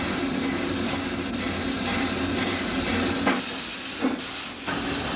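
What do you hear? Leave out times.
Narrow-gauge steam locomotive standing with steam hissing steadily from around its cylinders, over a steady hum.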